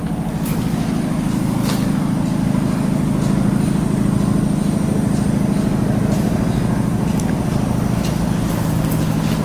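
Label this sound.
engine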